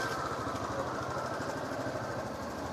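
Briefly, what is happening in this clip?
A motor vehicle's engine passing on a nearby road.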